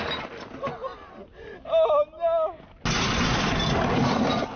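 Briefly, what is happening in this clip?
Tricycle tyres skidding and sliding sideways across loose gravel in two long, loud crunching scrapes as the trike is drifted, with a shout between them.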